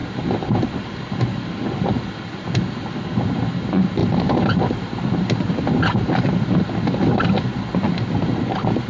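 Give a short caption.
Inside a car's cabin in rain: a low, uneven rumble with scattered small ticks of raindrops hitting the roof and windscreen.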